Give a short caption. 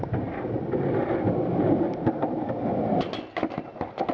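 Skateboard wheels rolling on concrete.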